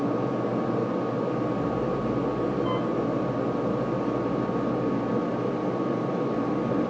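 Otis hydraulic elevator car rising under power: a steady ride hum from the running hydraulic pump, with a thin high whine over it. It runs smoothly, a healthy sound.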